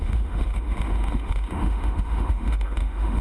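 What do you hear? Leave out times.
Mountain bike riding fast over a stony dirt track, heard from a handlebar-mounted camera: a loud, steady rumble of wind buffeting the microphone and tyres on gravel, with many small rattles and knocks from the bike.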